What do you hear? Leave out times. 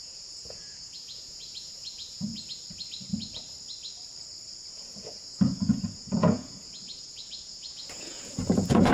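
Steady high-pitched insect chorus trilling without a break.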